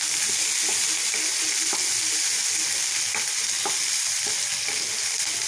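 Sliced onions and curry leaves sizzling in hot oil in a metal kadai as they are stirred with a wooden spatula, which knocks and scrapes against the pan in irregular light clicks. The onions are being sautéed until soft.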